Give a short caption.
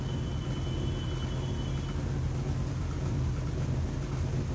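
Steady low hum and whir of an electric motor running without change.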